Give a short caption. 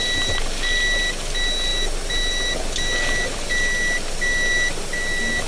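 A vehicle's reverse-gear warning beeper sounding inside the cabin, a high beep repeating at an even pace: the van is in reverse. A low vehicle rumble runs underneath.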